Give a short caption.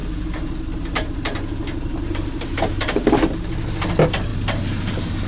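A boat's engine running steadily, heard from inside a sailboat's cabin.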